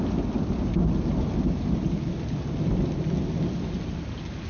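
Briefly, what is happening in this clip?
Steady rain falling throughout.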